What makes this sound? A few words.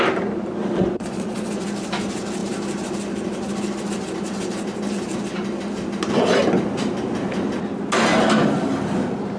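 frying pan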